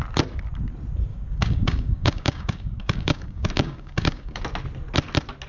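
Paintball markers firing: some twenty sharp pops at an irregular pace, often two or three in quick succession, over a low rumble.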